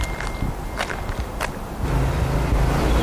sounds of triumph bonneville speedmaster motorcycle
various sounds of a bonneville speedmaster motorcycle
speedmaster, motorcycle, bonneville